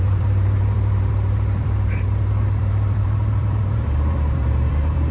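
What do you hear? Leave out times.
Supercharged LT5 V8 engine of a swapped 1993 Chevy pickup heard from inside the cab: a steady, loud low drone while cruising on the highway.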